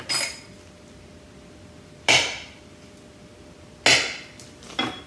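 Kitchen knife chopping through a stick of butter and knocking on a hard countertop: two loud sharp knocks about two seconds apart, each with a short ringing tail, with smaller taps and clicks before and after.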